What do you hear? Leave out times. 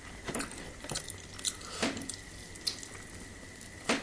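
Close-miked chewing and biting of crispy fried chicken: irregular crunches and wet mouth sounds throughout, under a faint steady high hum.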